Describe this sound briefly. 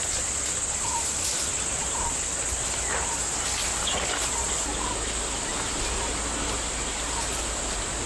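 Forest ambience.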